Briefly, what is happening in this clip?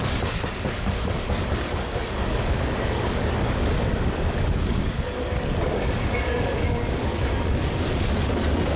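Loaded coal cars of a freight train rolling past at close range: a steady rumble of steel wheels on rail with a continual run of clicks as the wheels cross the rail joints.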